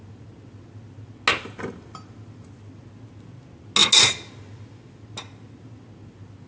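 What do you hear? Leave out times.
Stainless-steel measuring cups knocking and clinking against a glass-top stove as they are handled and set down.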